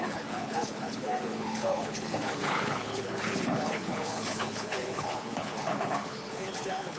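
A filly's hooves stepping on dirt and gravel, a few soft irregular steps with one sharper knock a little before three and a half seconds in.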